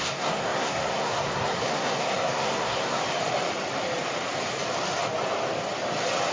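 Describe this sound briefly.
Steady hissing rush of fire hose streams spraying water onto rubble, with fire apparatus engines running underneath.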